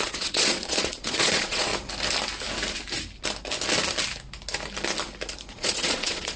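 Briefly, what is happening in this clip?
Clear plastic bags of diamond-painting drills crinkling as hands handle and pull them apart.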